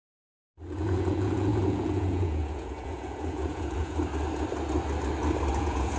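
Sand rail dune buggy's engine running steadily with a deep low rumble as the buggy rolls slowly across the sand, starting about half a second in.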